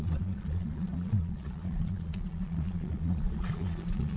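Twin outboard motors idling with a steady low hum, with wind buffeting the microphone.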